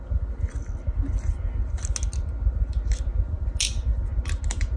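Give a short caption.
Allen key turning the socket-head screws of a milling-machine table stop: scattered small metallic clicks and ticks over a steady low hum.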